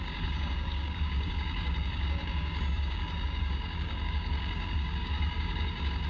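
Piper L-4 Cub's engine and propeller running steadily at low power, heard from inside the cockpit as the aircraft taxis.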